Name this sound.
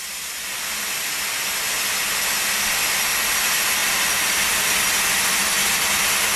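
hiss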